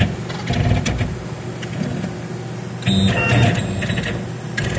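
Tormach 1100 CNC mill's axis stepper motors whirring in short jogs, with a louder move about three seconds in, as the table is jogged to touch a Haimer 3D taster off on the part's corner.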